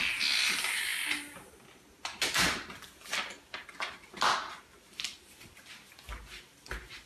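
Door noise with a short rushing sound, then two sharp knocks a couple of seconds apart, and soft footsteps on a hardwood floor near the end.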